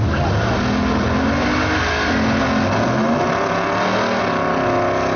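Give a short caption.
Chevrolet Camaro drag car doing a burnout.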